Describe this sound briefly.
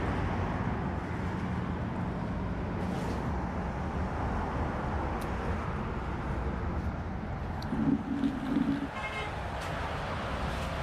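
Roadside traffic noise, with a steady low engine hum.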